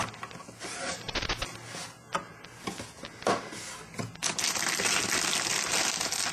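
Cardboard packaging handled with faint rustles and a sharp tap, then a clear plastic sleeve holding an installation CD crinkling continuously from about halfway through as it is handled.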